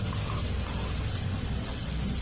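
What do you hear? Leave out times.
Vegetable stuffing frying in oil in a steel kadai, a steady sizzle, with a few light clicks as grated boiled potato goes in.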